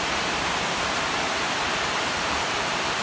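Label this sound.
rain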